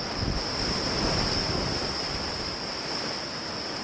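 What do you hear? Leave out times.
River rapids rushing around a whitewater kayak.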